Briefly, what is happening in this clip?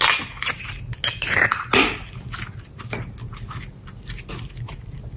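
Small plastic slime containers being handled and opened by hand: irregular sharp clicks and short crackles of the plastic shells and lids, with sticky slime sounds in between.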